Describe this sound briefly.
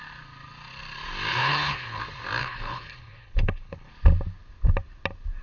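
KTM 250 EXC two-stroke dirt bike engine revving in four swelling bursts between quieter stretches as it is ridden round.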